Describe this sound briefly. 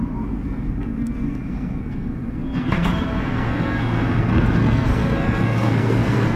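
London Underground S8 Stock train's traction motors whining down in pitch as the train brakes into a station, over a steady rumble.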